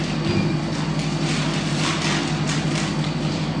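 Fine-tipped drawing pen scratching faintly on paper in short strokes as swirls are drawn, over a steady low hum.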